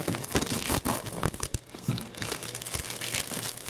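Clear plastic wrapping crinkling and tearing as it is pulled off a stretched art canvas, in a dense run of irregular crackles.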